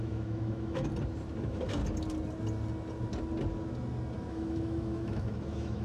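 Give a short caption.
Hydraulic loader crane on a timber truck working with the engine running: a steady hum with a held tone, heard from inside the crane's cab. A few short knocks and clacks sound as the grapple handles wooden timber mats.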